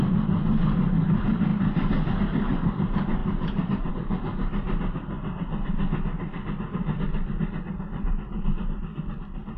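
German-built 2-10-0 steam locomotive running light away from the recorder, its rapid exhaust beats and rail noise gradually fading and growing duller.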